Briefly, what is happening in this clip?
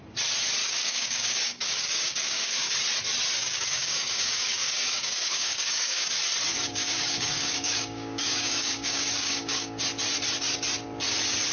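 Steady spraying hiss of compressed air, cut by short pauses as the flow is stopped and restarted.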